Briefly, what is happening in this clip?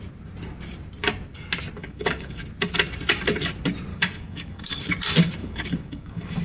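Handling noises from small parts being worked by hand.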